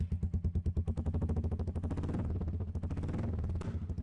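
Royal Enfield Classic 350's single-cylinder engine idling with its exhaust silencer removed, running open-header: a loud, rapid, even beat of sharp firing pulses.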